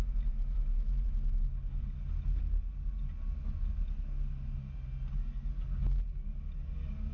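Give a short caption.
Komatsu WA270 wheel loader's diesel engine and drivetrain running steadily under load while pushing snow, a heavy low rumble.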